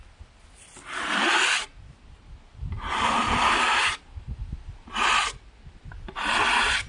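Hand scraper dragged along the face of a freshly sawn red oak slab, four scraping strokes that clear sawdust off the cut.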